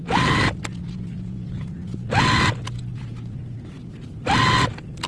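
Small electric motor, most likely the sewing machine's, whirring up in pitch in three short bursts about two seconds apart, each stopping after about half a second, over a low steady hum.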